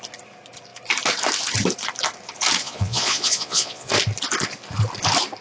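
Thin plastic bag crinkling and rustling as it is handled and pulled open, in irregular bursts from about a second in.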